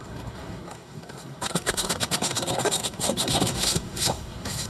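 Socket ratchet clicking in quick, faint runs as a 10 mm bolt at the fender's wheel-arch edge is backed out, starting about one and a half seconds in and stopping about four seconds in.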